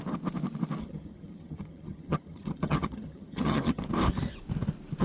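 Irregular scraping and knocking of fishing tackle being handled in an inflatable boat, in a few short clusters, the loudest a little past the middle.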